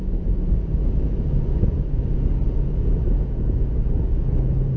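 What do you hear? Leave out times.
Mercedes SLK 55 AMG's V8 engine driving along a country road, its note climbing steadily in pitch several times and dropping back, as with accelerating and lifting off or changing gear. A steady road and tyre rumble lies under it, heard from inside the cabin.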